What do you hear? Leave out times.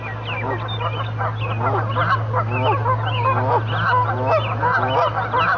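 A large flock of geese honking continuously, with many overlapping calls. A steady low hum runs underneath.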